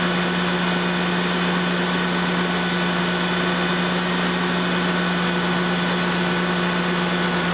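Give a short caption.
Wood-Mizer LT35HD portable bandsaw mill running.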